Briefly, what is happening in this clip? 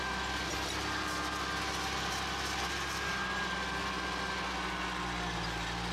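Case 580 backhoe loader's diesel engine running steadily as the machine drives over sand, heard from inside the cab.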